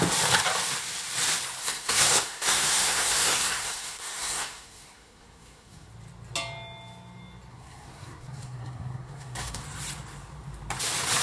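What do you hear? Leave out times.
Cardboard box flaps and the plastic wrapping around a motorcycle seat being handled, rustling and crinkling in bursts with occasional knocks.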